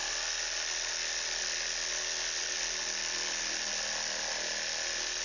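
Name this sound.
reciprocating saw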